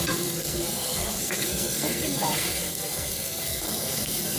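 Thick slabs of marbled Korean beef sizzling on a hot perforated grill over charcoal: a steady hiss with an occasional pop.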